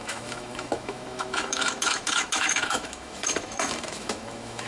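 Handling noise of equipment and packaging: a busy run of sharp clicks, taps and crinkles of hard plastic, cardboard and wrapping being moved about, densest in the middle and dying away about a second before the end.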